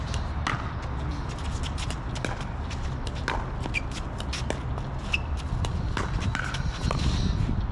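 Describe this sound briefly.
Pickleball rally.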